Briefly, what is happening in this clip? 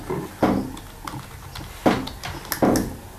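Computer keyboard keystrokes: a handful of sharp, irregular key clicks as code is typed.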